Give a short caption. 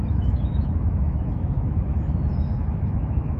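Steady low outdoor background rumble with faint, scattered bird chirps. The crossing is idle: no bell and no train.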